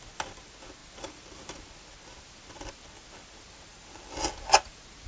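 Craft knife shaving the trailing edge of a foam-board part to a thin wedge: a few faint, short scraping cuts and clicks, spaced out, the loudest pair about four and a half seconds in.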